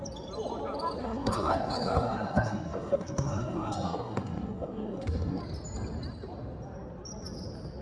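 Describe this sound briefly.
Basketball being dribbled on a hardwood court, with repeated bounces, alongside players' calls and voices in a large hall.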